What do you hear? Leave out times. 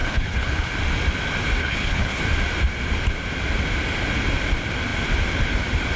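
Small waves breaking and washing up over wet sand in the shallows, with gusts of wind buffeting the microphone.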